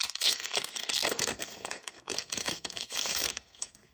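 Crinkling and rustling of packaging handled by hand as the postcards are taken out of the box set, with a few sharp crackles, stopping about three and a half seconds in.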